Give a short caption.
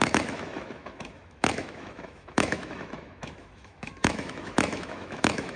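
Aerial fireworks display: shells bursting one after another.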